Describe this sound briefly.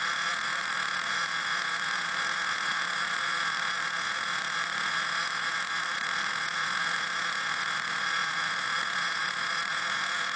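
Ansmann Virus 2.0 buggy's .28 BigBlock nitro engine running steadily while being run in on its first tank of fuel.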